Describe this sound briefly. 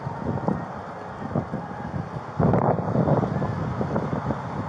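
Body-worn camera's microphone picking up irregular knocks and rustles of clothing and movement as the wearer turns and walks, over wind noise on the microphone.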